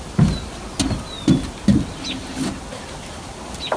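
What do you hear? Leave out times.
Irregular footsteps and knocks on a wooden plank deck as a worker walks about and handles rope and timber, with a few faint bird chirps.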